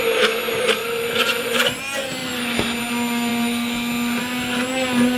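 Tokebi electric hand blender with its whisk attachment running steadily, whipping egg whites in its beaker. About one and a half seconds in, its pitch shifts and then settles into a steadier hum.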